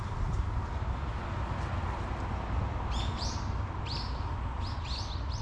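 Birds calling: a quick run of short, high chirps begins about halfway through, over a steady low rumble.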